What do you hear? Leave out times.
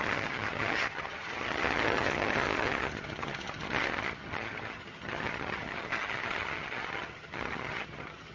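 Dirt bike engine running while riding a dirt trail, with wind rushing over the camera's microphone. The noise cuts briefly several times.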